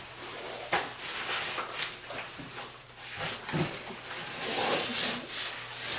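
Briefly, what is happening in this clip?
Bags being handled and moved by hand: irregular rustling, light knocks and clicks.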